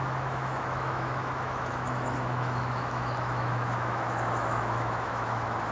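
A steady low drone, such as a distant engine, that drifts slightly lower in pitch, with a few faint bird chirps above it.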